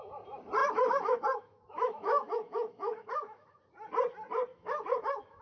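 Stray dogs barking in three bouts of quick, repeated barks.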